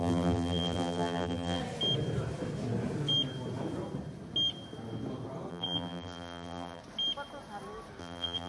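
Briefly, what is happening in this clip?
Heart-monitor style beep.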